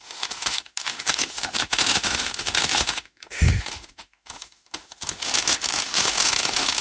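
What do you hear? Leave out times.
Brown kraft paper bag crinkling and rustling in several bursts with short pauses as it is unrolled, opened and handled.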